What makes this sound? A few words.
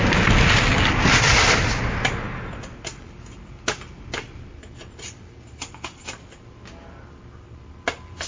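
machete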